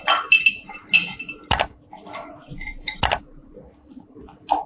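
Spoon scraping and clicking against cookware as the caramel bread is served into a bowl: a quick run of scrapes and clicks in the first second, then sharp double knocks about two seconds in and again a second and a half later, and a lighter knock near the end.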